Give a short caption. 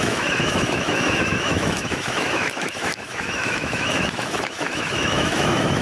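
Radio-controlled car's motor whining and revving, its pitch repeatedly rising and falling as the car speeds up and slows down.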